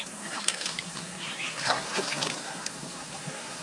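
Water splashing and sloshing at the side of a boat as a large fish is released by hand, in several short, fairly faint splashes.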